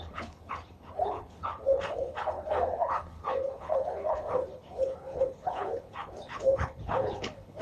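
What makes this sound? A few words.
dog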